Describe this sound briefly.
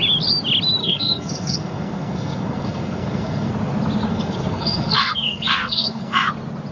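Crows cawing in three runs of four or five harsh caws.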